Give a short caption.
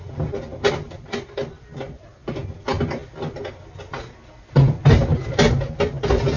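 Handling noise: irregular light knocks, clicks and rustles of small objects being picked up and set down.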